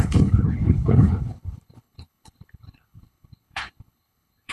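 Handling noise as the phone recording is set down: a low rumble for the first second and a half. Then a few faint ticks and two sharper clicks near the end.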